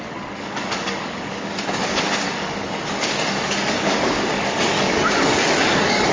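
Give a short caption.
Comeng electric suburban train running into a covered station platform.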